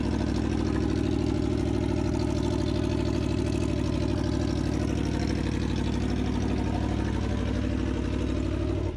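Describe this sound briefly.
Aprilia V4 1100 Factory motorcycle's V4 engine running loud through a cheap clamp-on exhaust tip in place of the stock rear exhaust section.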